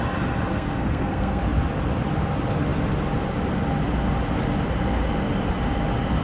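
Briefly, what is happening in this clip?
Nagoya subway 5050 series train running through a tunnel, heard from inside the front car.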